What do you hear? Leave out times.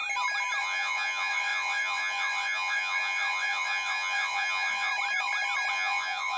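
Several weather-alert radios sounding their alarms at once, announcing a new warning.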